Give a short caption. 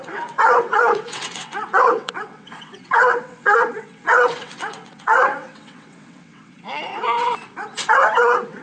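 A goat bleating.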